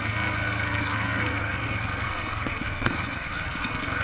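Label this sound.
dirt bike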